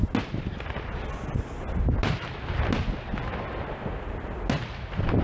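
Aerial firework shells bursting: four sharp bangs a second or two apart, with a low rumble underneath.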